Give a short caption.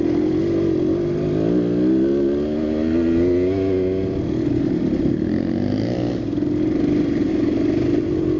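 2006 KTM 200 XC-W's two-stroke single-cylinder engine running hard on a dirt trail, revving up and down with the throttle.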